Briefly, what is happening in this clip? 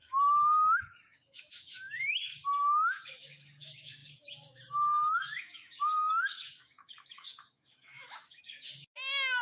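Rose-ringed (ringneck) parakeets calling: squawks and a quick run of short chirps.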